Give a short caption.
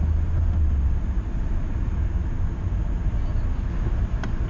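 A 2011 Honda Civic's 1.4-litre petrol engine and tyres under way, heard from inside the car as a steady low rumble.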